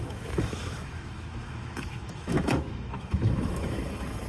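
A few knocks and bumps over a low rumble, with handling noise, as someone moves about inside a camper van carrying drinks to the fridge.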